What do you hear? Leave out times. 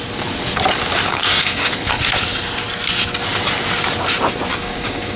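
Handling a picture book: pages rustling and flipping, with a few sharp clicks and taps.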